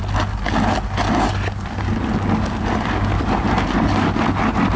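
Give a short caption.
Wet, foam-soaked sponges squeezed and kneaded in gloved hands in a bowl of thick soap paste: squelching and crackling of suds, rising and falling with each squeeze.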